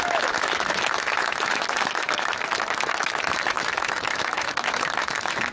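Crowd in stadium bleachers applauding with dense hand clapping that thins out and gets quieter toward the end.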